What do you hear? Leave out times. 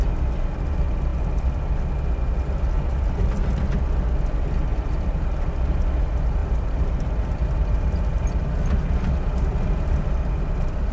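VAZ-2121 Niva's four-cylinder petrol engine running steadily.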